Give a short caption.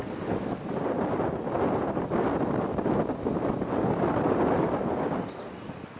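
Gusty wind buffeting the camera microphone in loud, ragged rushes.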